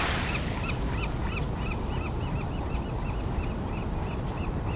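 A flock of birds calling continuously, many short overlapping calls several times a second, over the steady wash of small waves on a sandy beach; a louder wave rush sweeps in at the very start.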